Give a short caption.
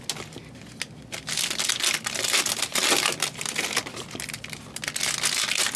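Foil wrappers of 2023 Panini Prizm NFL Hobby packs crinkling and tearing as the packs are ripped open by hand. The crackle comes in irregular spells, with a couple of short pauses.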